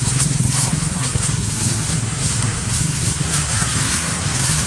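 Steady low motor hum, like an engine running at an even speed, with faint scattered clicks above it.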